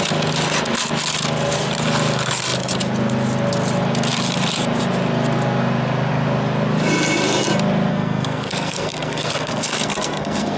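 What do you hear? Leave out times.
Parchment paper crinkling and rustling in quick irregular crackles as it is pressed and folded into a cast iron Dutch oven, with scissors snipping the paper. A steady low hum runs underneath.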